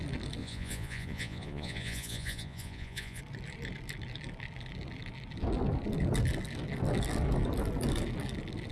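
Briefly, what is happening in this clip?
Wind rushing over the microphone of a camera riding on a moving bicycle, with road and city traffic noise underneath.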